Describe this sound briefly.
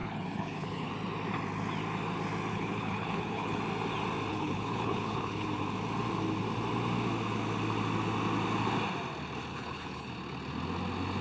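Diesel engine of a JCB backhoe loader running under load as it pushes and scoops soil with its front bucket.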